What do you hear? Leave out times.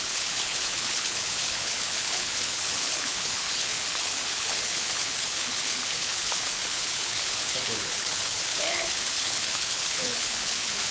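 Steady rain falling on a garden pond and the surrounding foliage, an even hiss.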